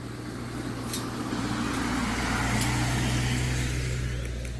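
A car driving close by: a steady engine hum with tyre noise on the road that swells to a peak about three seconds in, then eases off.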